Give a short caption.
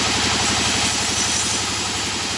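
Band sawmill running steadily as it cuts timber into thin boards: a continuous loud machine noise with the sawing hiss of the blade through wood.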